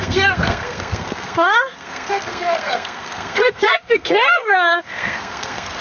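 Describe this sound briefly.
Teenagers shouting and calling out during a game, with wind noise on the microphone.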